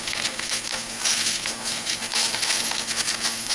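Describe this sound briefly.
Paper crinkling and rustling as it is handled and unfolded, in several bursts of crackle separated by short lulls.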